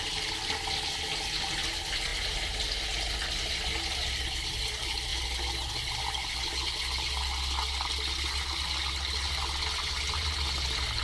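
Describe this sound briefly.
Cold tap water running steadily into a small metal saucepan of hard-boiled eggs in a stainless steel sink, splashing and overflowing, to cool the eggs straight after boiling.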